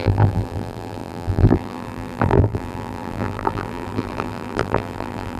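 The scale truck's engine sound dies away at the very start, leaving a few separate sharp clicks and knocks over a faint steady hum that sets in about one and a half seconds in.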